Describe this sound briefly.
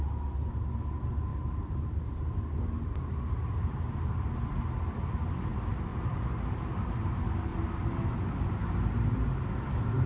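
Audi A5 driving fast through a road tunnel, heard from inside the cabin: a steady low rumble of engine, tyre and road noise with a faint whine above it.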